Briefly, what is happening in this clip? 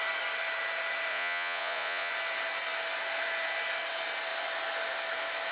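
Handheld hair dryer blowing steadily, a rush of air with a steady whine on top.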